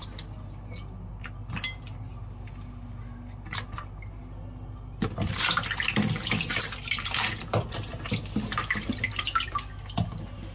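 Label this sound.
water tap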